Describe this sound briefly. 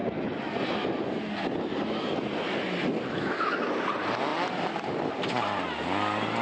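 Rally cars passing one after another on tarmac stages, engines revved hard, the pitch repeatedly climbing and dropping through gear changes and lifts, with tyre squeal as they slide through the bends.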